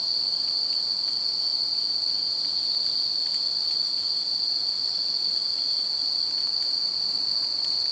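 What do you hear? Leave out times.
A chorus of autumn insects trilling without pause on one steady high pitch.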